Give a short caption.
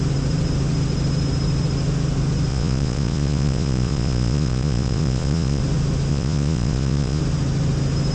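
Helicopter in flight: the steady, loud drone of the rotor and turbine engine, with a thin high whine on top.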